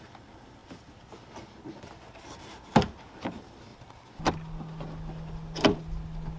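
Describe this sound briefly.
Sparse clicks and light knocks of hands working plastic interior clips and trim loose on a BMW E36's trunk lid, with three sharper clicks among them.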